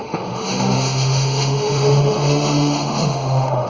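A steady low motor drone that wavers slightly in pitch, like an engine running, with a brief rustle or knock right at the start.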